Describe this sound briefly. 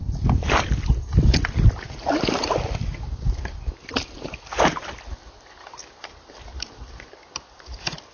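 Water sloshing and splashing in shallow water as a wooden stick is jabbed and levered into the packed sticks and mud of a beaver dam, with irregular knocks of wood on wood.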